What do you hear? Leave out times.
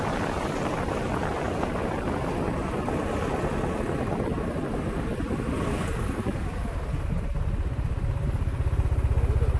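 Wind rushing over the microphone of a small handheld gimbal camera on a moving motorcycle, a steady noisy rush mixed with road noise.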